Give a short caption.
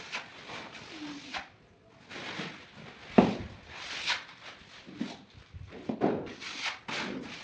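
Scraping of a trowel in tile adhesive on a wall, broken by several sharp knocks as tiles are pressed and tapped into place.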